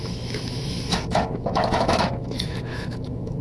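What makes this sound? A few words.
handling noise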